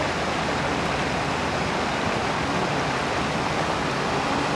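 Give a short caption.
Fountain jets spraying up and splashing back onto the lake surface: a steady, even hiss of falling water.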